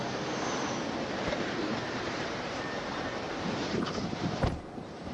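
Steady rushing vehicle and wind noise of a moving patrol car, picked up by its dashcam microphone. A single sharp knock comes a little before four and a half seconds in, after which the noise drops somewhat.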